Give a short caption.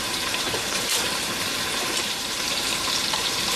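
Browned lamb pieces frying in hot oil in a pot: a steady sizzle with scattered crackling pops.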